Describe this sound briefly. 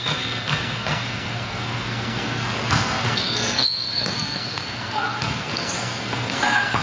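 Volleyball rally in a gym.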